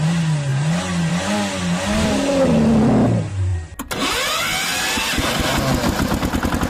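Tractor engine sound revving with a wavering, rising pitch for about four seconds, then a sharp click, then the engine settling into a steady, fast chugging.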